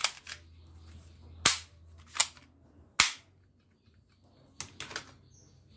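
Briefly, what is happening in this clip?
Plastic toy guns clicking as they are handled and worked.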